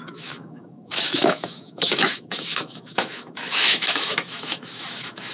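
Card stock and tissue paper rustling and crinkling as they are handled, in short, irregular bursts with a few sharp ticks.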